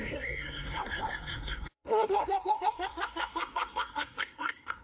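Laughter: a quick run of high-pitched 'ha-ha' bursts, about four a second, starting abruptly about two seconds in.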